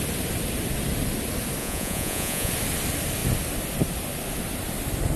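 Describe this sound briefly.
Surf breaking and washing up a sandy beach in a steady rush of noise, swelling now and then as waves come in, with wind buffeting the microphone in a low rumble.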